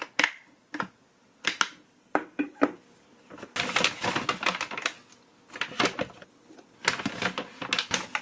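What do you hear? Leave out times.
Kitchen handling sounds: a run of clicks and clatters from plastic and stainless steel containers, lids and bowls as cooked broccoli is drained and packed away.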